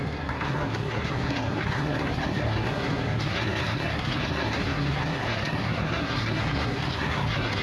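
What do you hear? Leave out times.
Hammer mill and its belt conveyor running, carrying crushed ore out of the mill. A steady low machine hum sits under a constant gritty rattle of crushed rock.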